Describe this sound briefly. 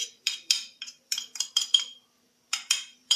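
Metal spoon tapping and scraping against a white ceramic plate to knock spices off it.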